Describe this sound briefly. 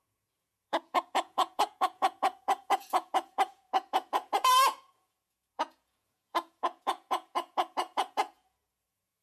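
Domestic hen cackling.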